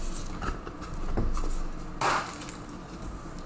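Trading cards being handled on a table: faint rustles and small clicks, then a single sharp tap about two seconds in as a card is set down.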